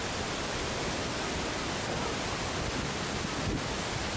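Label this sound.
wind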